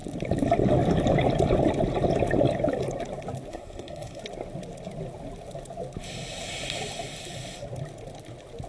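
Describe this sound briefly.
Scuba diver breathing on a regulator underwater: a short hissing inhale.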